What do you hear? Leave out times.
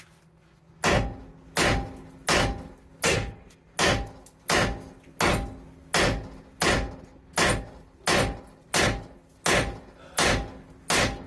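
Hand hammer beating on the corroded, seized rear wheel bearing hub assembly of a 2012 Subaru Outback to break it free.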